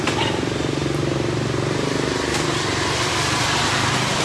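A motorcycle engine running steadily, a low even hum with a couple of faint clicks.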